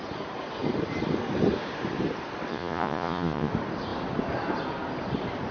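Airbus A320's CFM56 turbofan engines running at taxi power as the airliner rolls along the taxiway, a steady jet noise mixed with gusts of wind buffeting the microphone.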